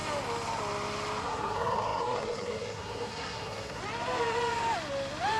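Electric motor of a radio-controlled speedboat whining at speed, its pitch steady at first, then rising and dropping twice near the end as the throttle changes.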